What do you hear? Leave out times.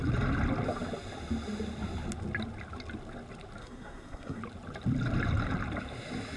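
Scuba diver breathing through a regulator.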